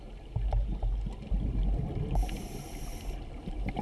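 Scuba regulator breathing heard underwater through a camera housing: low, muffled rumbling of exhaled bubbles, then a high hiss of the next inhalation about two and a half seconds in, lasting about a second.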